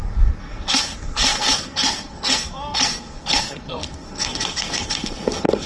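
Airsoft guns firing a quick string of about seven sharp single shots, starting about a second in and stopping about three and a half seconds in.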